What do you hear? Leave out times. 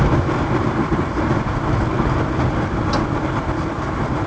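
Car driving, with steady road and engine noise heard inside the cabin.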